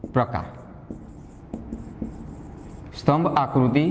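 Marker pen writing on a whiteboard in short strokes, with a few light taps, between brief bits of a man's speech.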